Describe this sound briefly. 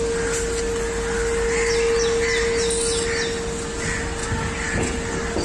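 Park ambience: birds chirping and calling in short bursts over a steady, even hum.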